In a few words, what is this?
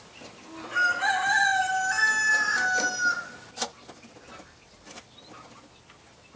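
rooster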